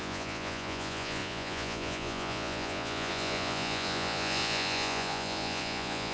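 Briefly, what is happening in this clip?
Boeing 757 jet airliner on final approach.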